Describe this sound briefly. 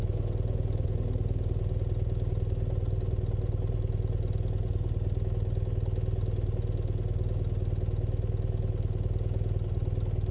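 1984 BMW R100RS air-cooled flat-twin (Airhead boxer) engine idling steadily while the motorcycle stands still.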